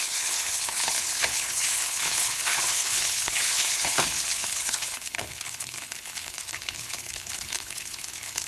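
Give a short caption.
Fried rice sizzling in a stainless steel pan, with a metal spoon scraping and knocking against the pan as it is stirred.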